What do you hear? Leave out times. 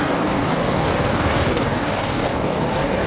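Go-kart's small petrol engine running at speed, its note rising and falling with the throttle through the corners.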